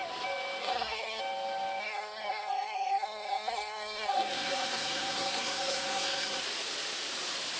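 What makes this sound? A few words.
steam train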